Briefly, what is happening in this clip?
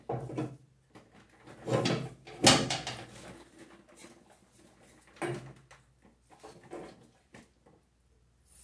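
Scattered clanks and rattles of steel parts (the deck brake arm, its spring and bushing) being forced into place by hand on a John Deere 42-inch mower deck.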